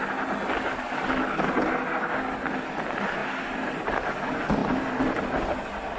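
Rocky Mountain Element C70 full-suspension mountain bike rolling over a rough trail. Its tyres make a steady rushing noise, with many small knocks and rattles from the bike passing over stones.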